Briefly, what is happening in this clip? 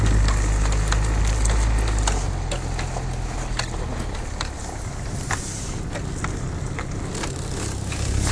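Off-road vehicle on snow chains driving through deep snow: the engine runs steadily under load, with a constant crunching and clicking from the chained tyres and packed snow.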